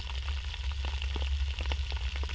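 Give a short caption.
Outdoor ambience with wind rumbling on the microphone and a steady crackling hiss.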